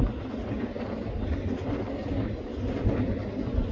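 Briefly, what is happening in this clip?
Canadian National double-stack container train's loaded well cars rolling past: a steady, loud rumble of steel wheels on rail, with repeated clickety-clack as the wheels cross rail joints.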